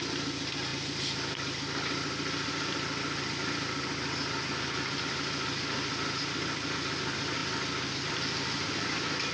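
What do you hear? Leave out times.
Suzuki Samurai's engine running steadily at low revs as it crawls over rocks.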